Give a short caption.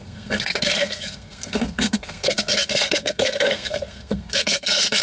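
A hand trowel scraping and packing dry-pack deck mud (a sand and cement mortar) around a shower drain flange, in many irregular rasping strokes with short pauses. This is the sound of shaping the mortar bed of a shower floor.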